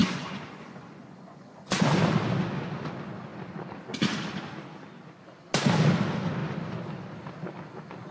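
Aerial firework shells bursting: four sharp bangs about two seconds apart, each followed by a rumbling echo that fades away.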